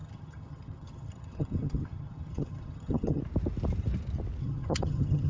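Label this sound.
wind noise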